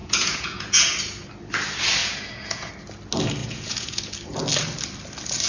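Plastic cling film rustling and crinkling in several short spells as it is handled over a cutting board and cut from its roll with kitchen scissors.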